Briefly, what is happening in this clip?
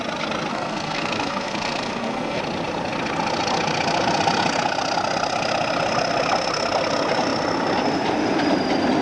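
Class 31 diesel locomotive with its English Electric engine running as it hauls a train of MGR coal hopper wagons slowly toward and past, growing steadily louder as it draws near.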